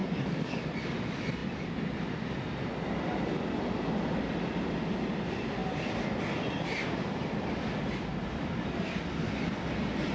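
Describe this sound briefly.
Freight train of bogie hopper wagons rolling steadily past: a continuous heavy rumble of wheels on rail, with scattered sharp clacks from the wheelsets.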